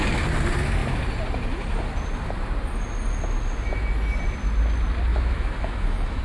Baoqing Road, Shanghai - Follow the footsteps
Walking in the street, Follow the footsteps, Binaural recording, Zoom H6+ Soundman OKM II
Shanghai, China, 3 December 2013